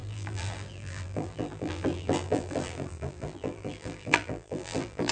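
A steel rod is worked inside a starter motor's drive housing, giving a few sharp metal clinks about three and a half and four and a half seconds in. Under it run a low steady hum that stops about halfway through and short repeated animal calls in the background.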